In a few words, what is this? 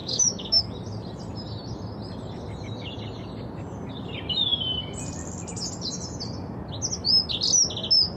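songbird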